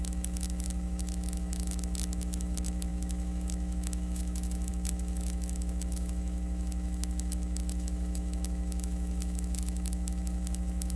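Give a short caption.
Steady low electrical hum with a light crackle of static throughout, the noise of a silent film transfer; no sound from the game itself.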